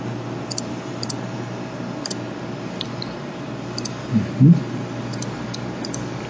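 Soft computer mouse clicks, a handful spread irregularly over several seconds. About halfway through there is a brief, louder, low rising sound.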